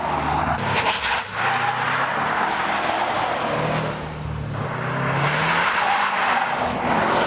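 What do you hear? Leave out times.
2015 Subaru WRX STI's turbocharged flat-four revving hard, its note rising and falling again and again as the car is powerslid, with tyres skidding on loose gravel. Some passages are heard from the roadside and some from inside the cabin.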